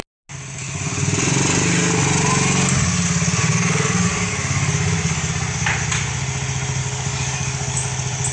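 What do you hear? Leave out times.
Small step-through motorcycle's engine idling steadily, broken by three brief, sudden gaps of silence.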